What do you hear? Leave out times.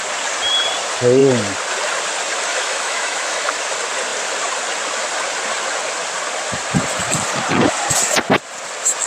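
Rain-swollen creek rushing steadily over rocks, its water high and fast after a day of rain.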